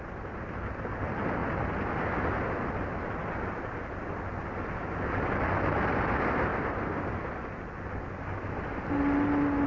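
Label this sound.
ship engine room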